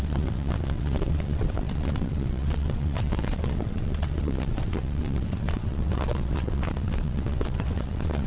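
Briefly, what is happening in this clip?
Wind buffeting the microphone of an action camera mounted on top of a moving car, a steady heavy rumble mixed with the hiss of driving on wet pavement. Frequent short ticks and crackles run through it.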